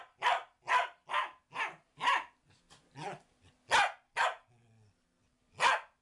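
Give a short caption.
A corgi barking over and over: sharp, short barks in quick runs of several, with brief pauses between runs.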